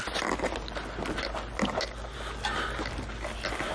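Irregular light clicks and knocks from small cardboard boxes of bearings and parts being handled and picked up, over a steady low hum.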